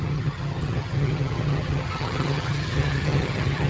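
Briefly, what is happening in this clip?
Busy street ambience: motor traffic running with a steady low rumble, and indistinct chatter from people.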